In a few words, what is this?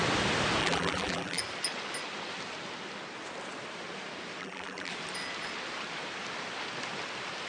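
stream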